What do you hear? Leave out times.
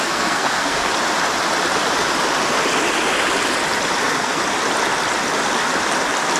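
A mountain stream rushing, a steady even noise of flowing water that does not let up.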